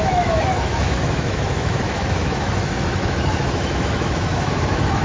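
Steady low engine drone of a portable motor pump running and pumping out floodwater, with street traffic.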